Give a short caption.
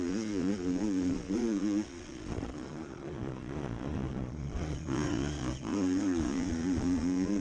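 Motocross bike engine revving hard and easing off again and again around the track. Its pitch climbs as it pulls and drops each time the throttle closes for a corner or jump, under a steady hiss of wind on the microphone.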